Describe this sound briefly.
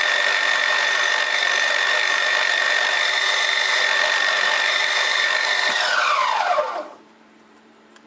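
Milling machine spindle and end mill skimming metal off a part held in the vise: a steady high-pitched whine over a rough cutting noise.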